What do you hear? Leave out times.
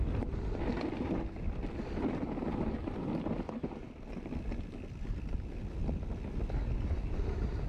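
Wind rushing over the microphone and mountain-bike tyres rumbling on a dry dirt trail during a fast descent, with scattered small knocks and rattles from the bike over bumps.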